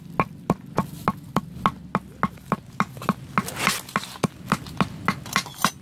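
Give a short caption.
Wooden pestle pounding chillies and garlic in a stone mortar.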